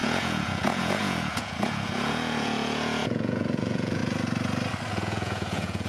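Dirt bike engine running under throttle, its pitch climbing for a second or so and then dropping sharply about three and a half seconds in as the throttle closes, then running on more steadily.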